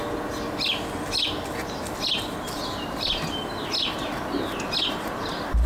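A songbird chirping, short high downward-sweeping notes repeated about once or twice a second. A low thump near the end.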